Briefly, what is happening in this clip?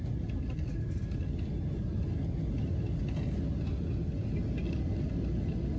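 Jet airliner rolling fast along a runway, heard from inside the passenger cabin.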